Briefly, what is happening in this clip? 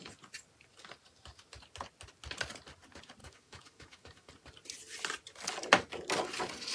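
Soft, irregular tapping as a round sponge dauber dabs paint through a plastic stencil onto a paper journal page, with rustling of the plastic stencil sheet.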